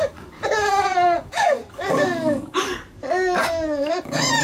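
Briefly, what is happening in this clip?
Babies laughing hard in repeated bursts.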